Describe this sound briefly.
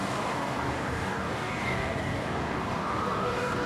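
Emergency vehicle siren wailing.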